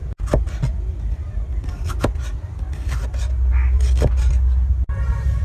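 Steel cleaver chopping a green bell pepper on a wooden board: a few separate sharp knocks of the blade striking the wood, over a low rumble.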